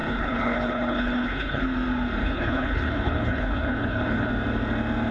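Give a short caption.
Pro Truck race engine at racing speed on a short oval, heard onboard.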